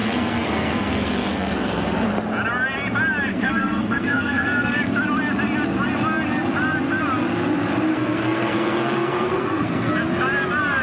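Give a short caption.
Dirt-track modified race cars running in a pack, their V8 engines rising and falling in pitch as they pass.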